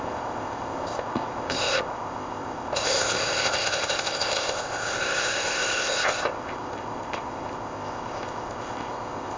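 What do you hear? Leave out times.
A person slurping and gulping a drink from a plastic cup.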